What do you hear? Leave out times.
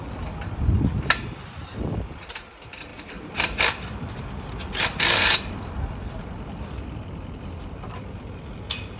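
Sharp metal clanks from fitting chain-link gate hinge hardware.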